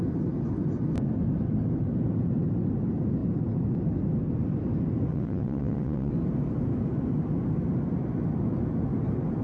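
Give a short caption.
Steady cabin noise of a Boeing 737 MAX 8 in flight, heard from a window seat over the wing: a low, even rush of airflow and CFM LEAP-1B engine noise.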